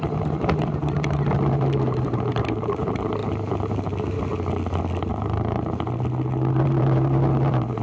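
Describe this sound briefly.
Road vehicle's engine running while driving, heard from inside the cabin, over the hiss of tyres on a wet road.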